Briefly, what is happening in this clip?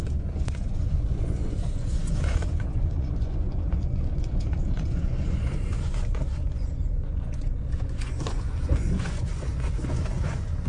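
Inside the cabin of a BMW E32 750iL on the move: a steady low rumble from its V12 engine and tyres, with scattered clicks and knocks.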